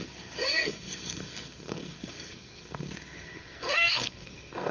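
A cat meowing several times in short calls that rise and fall in pitch, the loudest about four seconds in.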